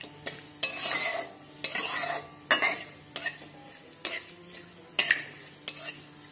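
A flat metal spatula scrapes and knocks against a metal kadai as whole spices and dried red chillies are stirred in hot mustard oil. The strokes are irregular, about one a second, over a light sizzle of the frying spices.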